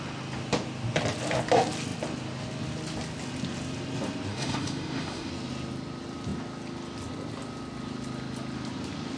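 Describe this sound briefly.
Kitchen handling sounds.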